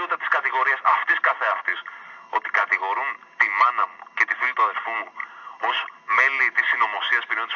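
A man talking over a telephone line relayed on radio, his voice thin and narrow with no low end.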